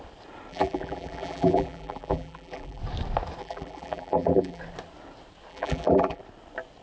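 Footsteps crunching through snow, with branches and twigs rustling underfoot, in uneven steps about a second apart.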